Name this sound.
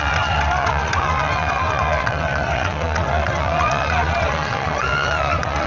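crowd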